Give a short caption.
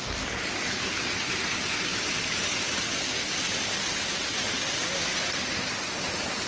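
Mountain stream water pouring over rock in a small cascade into a pool.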